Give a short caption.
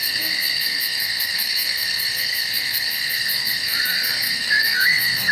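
Nature ambience.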